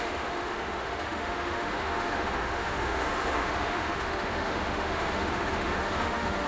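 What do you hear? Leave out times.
Ropa Maus 5 sugar beet cleaner-loader working steadily, its diesel engine and conveyors running as beets are loaded.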